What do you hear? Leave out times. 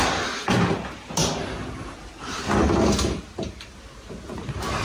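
Scattered knocks and clunks: a few sharp ones and some duller thumps, with quiet handling noise in between.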